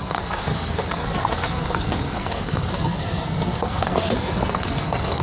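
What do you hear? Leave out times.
Wind rumbling on the microphone outdoors, with frequent small crackles and clicks over it.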